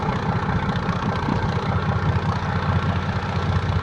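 Shamrock 31's Iveco diesel engines idling as the boat moves slowly: a steady low drone.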